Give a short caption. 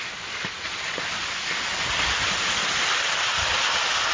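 Skis sliding over snow with wind rushing on the phone's microphone, a steady hiss that grows louder as the skiers pick up speed.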